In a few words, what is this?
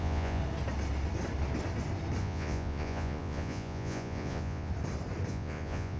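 train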